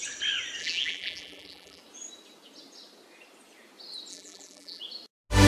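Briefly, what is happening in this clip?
A chorus of several birds singing, with dense, quick chirps and trills. The singing comes in three long spells with brief lulls between them, each new spell starting abruptly.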